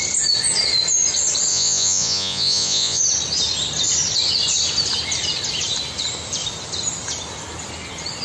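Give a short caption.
Several small songbirds singing and chirping in quick, overlapping phrases.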